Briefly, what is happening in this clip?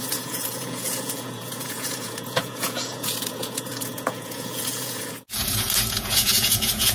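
Brown sugar sprinkled by hand onto sliced bananas in a bowl.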